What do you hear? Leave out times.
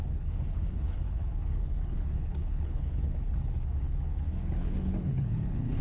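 Inside the cabin of a classic Lada Zhiguli, its inline-four engine running hard on a rough snowy track.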